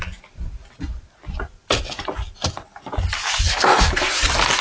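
A sheet of printed paper being handled and positioned on a spiral notebook: a few light scattered rustles, then steady rustling from about three seconds in, with one sharp tap a little after that.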